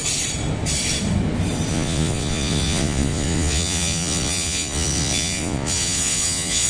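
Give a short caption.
Freight train wagons rolling past close by: a steady rumble and clatter of steel wheels on the rails, with high-pitched wheel squeal running throughout.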